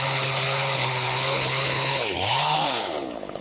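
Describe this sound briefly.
Chainsaw cutting sengon wood.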